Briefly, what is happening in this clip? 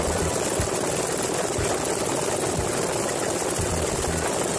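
Helicopter in flight with its doors off: a steady rotor and turbine noise, with uneven low rumbles of wind buffeting the microphone.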